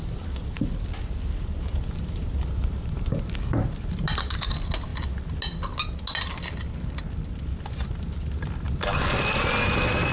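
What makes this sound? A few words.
hand mixer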